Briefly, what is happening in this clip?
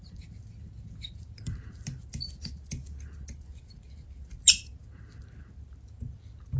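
Fly-tying thread wrapped under hard tension around the hook and a bucktail clump: faint scattered clicks and short squeaks over a low steady hum.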